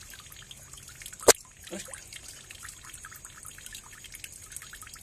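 Shallow water trickling and dripping among the stones of a small ditch, a steady patter of many small drips. One sharp, loud click about one and a half seconds in, followed shortly by a smaller plop.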